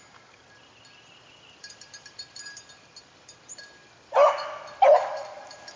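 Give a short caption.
A beagle baying on a rabbit's scent trail.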